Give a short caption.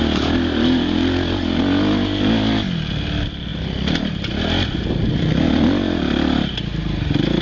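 Dirt bike engine revving up and down over and over as it is ridden along a rough trail, with frequent clatter and knocks from the bike over the bumps.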